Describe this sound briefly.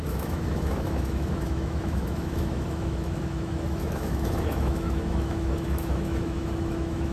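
Mark VI monorail train in motion, heard from inside the car: a loud, steady low rumble with a constant hum.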